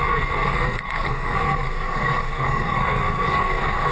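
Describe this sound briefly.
Steady rush of wind and road noise picked up by a handlebar-mounted GoPro on a road bike riding at speed.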